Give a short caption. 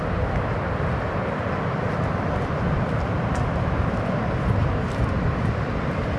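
Ocean surf breaking and washing onto a beach.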